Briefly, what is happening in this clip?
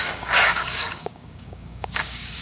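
Sheets of paper rustling and sliding over a wooden desk in several short bursts, with a few light knocks.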